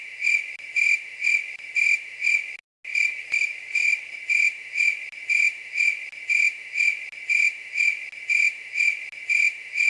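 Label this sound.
insect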